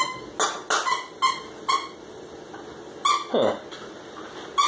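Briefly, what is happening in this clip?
Phillips screwdriver backing out the side-plate screws of an Omoto Chief 6000 CSM baitcasting reel.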